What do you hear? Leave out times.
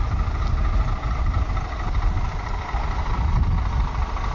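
Heavy truck diesel engines running at low speed and idling close by, a steady low rumble.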